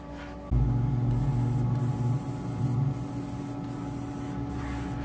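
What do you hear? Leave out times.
Rubbing or sanding by hand over a steady electric hum.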